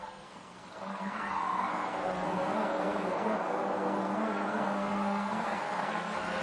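Rally car approaching at speed, its engine note wavering up and down with the throttle and growing loud from about half a second in.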